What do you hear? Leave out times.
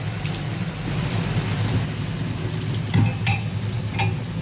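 Squid simmering in soy-vinegar adobo sauce in a pan: a steady bubbling sizzle.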